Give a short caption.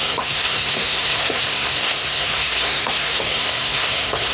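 Diced carrots and sweet corn sizzling steadily as they stir-fry in a wok. A spatula repeatedly clicks against the pan while stirring, mostly through the first two-thirds.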